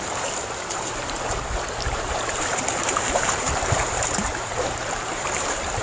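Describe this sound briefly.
River water running, faint and steady, with a few small ticks.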